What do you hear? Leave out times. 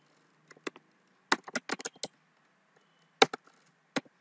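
Typing on a computer keyboard: about a dozen sharp keystroke clicks, irregular and in small clusters with short pauses between.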